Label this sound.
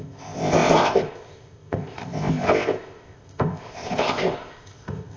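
spokeshave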